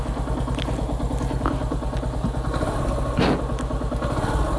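Yamaha motorcycle engine idling with a steady, rapid pulse while the bike stands still, with a brief knock about three seconds in.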